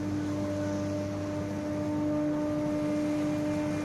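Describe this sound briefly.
Straw bale crushing and grinding machine, a rotary tub cutter combined with a hammer mill, running and shredding straw.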